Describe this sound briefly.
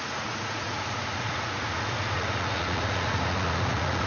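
Diesel freight locomotives leading a Norfolk Southern intermodal train as it approaches, a steady low engine drone growing gradually louder over the rumble of the train.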